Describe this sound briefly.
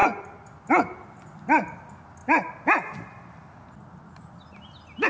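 Gray wolf barking.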